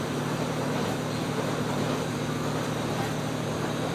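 Cabin sound of a KiHa 47 diesel railcar running at steady speed: an even drone from its diesel engine with a low hum, over the rumble of wheels on the rails.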